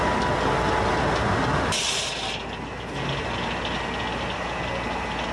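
Foley Belsaw circular sawmill running. About one and a half seconds in, the sound changes abruptly with a brief sharp hiss, then settles into a quieter, steady run.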